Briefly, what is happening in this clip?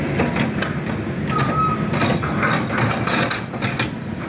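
Kobelco hydraulic excavators at work digging mud.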